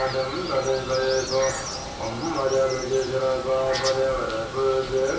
I have to guess at the time, but I know it was surprisingly early that we woke up to the sound of Buddhist chants being broadcast via loudspeaker over the village of Yuksom from the local temple. These chants went on for the whole day, and if my memory is correct also for the day after.
The chants are punctuated by percussion/horn crescendos, and interspersed with plenty of birdsong from outside the hostel window, and the occasional cockerel crow, engine or voice from the street.
Recorded on an OLYMPUS VN8600.
Sikkim, India, 12 June 2011